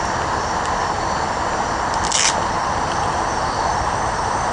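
Steady rush of water running through a drainage grate underfoot, with one short scrape about two seconds in.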